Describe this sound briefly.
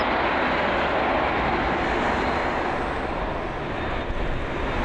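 Airbus A380's Engine Alliance GP7270 turbofans running at low taxi power: a steady jet rumble and hiss with a faint high whine.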